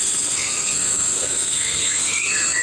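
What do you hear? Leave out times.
Walkera 4G6S flybarless micro electric helicopter's motor and rotor running with a high, thin whine.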